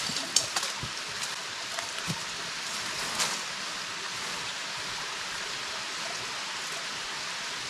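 Steady rushing of a rocky stream and small waterfall, with a few light clicks and rustles from handling the tent near the start and once more a little past two and a half seconds in.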